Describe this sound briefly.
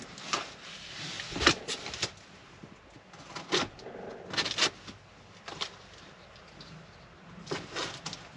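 A cardboard box being opened and handled by hand: irregular scrapes, rustles and knocks of the flaps and packaging.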